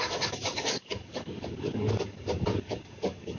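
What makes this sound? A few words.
pencil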